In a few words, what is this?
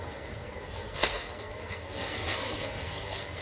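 room tone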